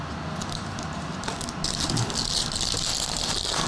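Foil wrapper of a Topps Chrome NBL trading card pack crinkling as it is torn open, starting about two seconds in after a few light clicks of handling.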